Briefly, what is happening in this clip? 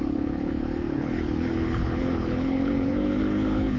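Motorcycle engine running under load on a rough dirt road, its pitch climbing and falling with the throttle.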